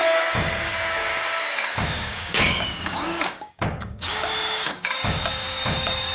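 Electric power tools running: a plunge router cutting wood and cordless drills spinning, their motor whines rising and slowly falling. The sound is cut into short edited pieces, with a brief drop a little past halfway.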